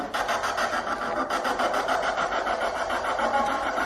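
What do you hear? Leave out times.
Ghost-hunting spirit box sweeping through radio stations, played through a small Honeytone mini amplifier: a constant, rapidly stuttering rush of radio static with brief broken scraps of voices.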